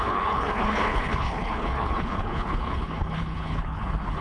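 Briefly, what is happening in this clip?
Race car engine heard from inside the cockpit, under hard driving: the revs climb and fall again and again as the driver shifts gears and lifts for corners, over a steady rumble of road and wind noise.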